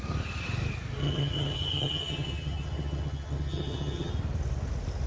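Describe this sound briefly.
Motorcycle engine running on the move through traffic, its low note rising and falling with speed.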